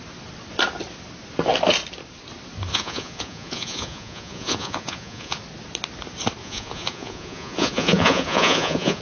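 Small clear plastic bags being handled, crinkling and rustling in irregular short bursts with scattered sharp clicks, and a longer, louder spell of crinkling near the end.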